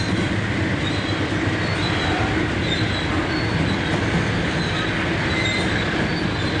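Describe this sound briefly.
Diesel-hauled freight train passing on a curve.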